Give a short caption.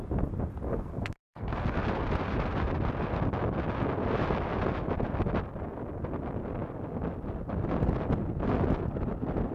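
Wind buffeting a small action camera's microphone on an exposed rooftop: an uneven low rumbling rush.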